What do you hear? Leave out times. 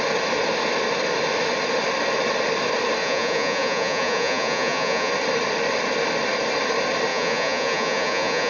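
Bentone domestic oil burner starting up, its fan motor running steadily and blowing air in the pre-purge timing before the solenoid valve opens to spray fuel.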